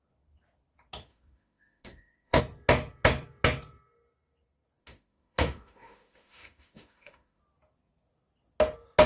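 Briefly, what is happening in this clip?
Hammer blows on a centre punch against the steel can of an ABS pump motor, each strike ringing like metal. There are single taps and two runs of four quick blows.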